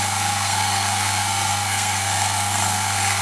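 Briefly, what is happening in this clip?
Ford Focus 1.6 TDCi four-cylinder turbodiesel running steadily, held at about 3000 rpm, heard from the open engine bay.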